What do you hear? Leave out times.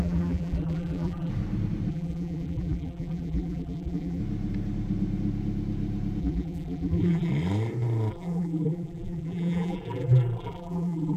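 Toyota Avanza's exhaust through a newly fitted aftermarket resonator and Spoon Sport muffler, with a deep, bassy note. The engine idles steadily.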